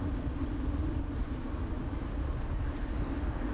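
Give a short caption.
Steady rolling noise of a bicycle ridden at speed on a paved path. Wind buffets the microphone with a low rumble, and the tyres keep up a steady hum.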